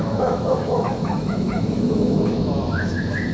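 Voices of a group of people standing around, then a quick run of about seven short high notes, rising slightly, near the end.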